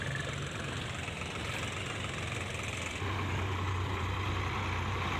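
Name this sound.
tractor engine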